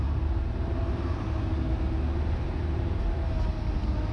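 Hitachi Zaxis 130 excavator's diesel engine and hydraulics working under load, heard from inside the cab, while it digs hard clay: a steady low rumble with a faint whine above it.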